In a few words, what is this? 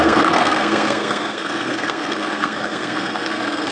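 power tool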